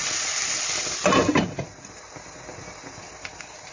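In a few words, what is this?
frying food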